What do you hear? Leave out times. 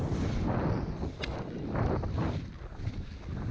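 Skis sliding and turning through snow, with wind buffeting the microphone of a helmet-mounted action camera.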